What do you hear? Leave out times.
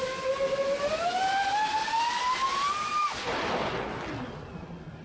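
Brushless motors and propellers of a 5-inch FPV freestyle quadcopter whining, recorded by its onboard action camera.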